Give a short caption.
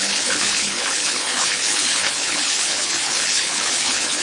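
Waterfall: a steady, unbroken rush of falling water, an even hiss that is strongest in the treble.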